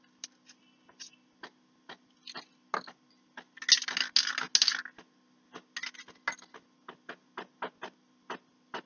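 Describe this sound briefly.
Newspaper crinkling and crackling as it is pressed into wet spray paint and peeled off the board, in scattered sharp clicks with two dense bursts of crackle, over a faint steady hum.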